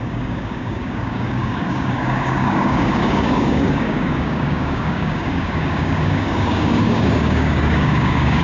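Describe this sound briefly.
Street traffic noise.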